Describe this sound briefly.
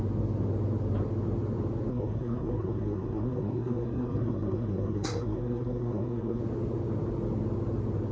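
Steady low mechanical hum and rumble.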